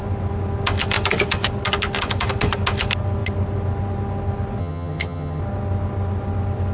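Typing on a computer keyboard: a quick run of key clicks lasting about two seconds, then two single clicks, over a steady low hum.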